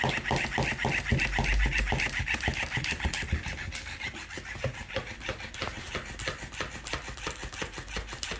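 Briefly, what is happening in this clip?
Motorised flopping-fish cat toy running.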